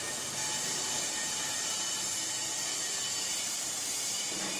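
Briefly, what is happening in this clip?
Steady, loud din of machinery on a steel fabrication shop floor.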